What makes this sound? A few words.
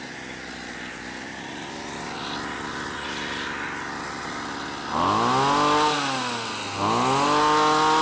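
brush cutter engine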